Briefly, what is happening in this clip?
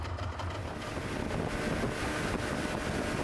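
Speedboat engine running steadily at low speed, growing gradually louder.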